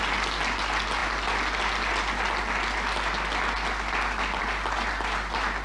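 Congregation applauding steadily, the clapping easing off a little toward the end.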